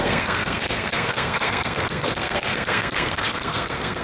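Scattered sharp clicks, a few a second and irregular, over a faint murmur of a hall.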